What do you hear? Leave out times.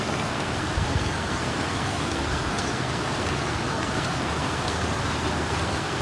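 Steady rain falling on a tiled rooftop terrace and its potted plants, an even hiss with a few faint single drop ticks.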